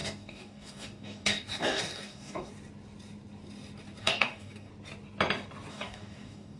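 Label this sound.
spatula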